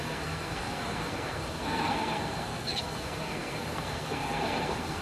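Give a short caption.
Steady low rumble of a boat's motor and water.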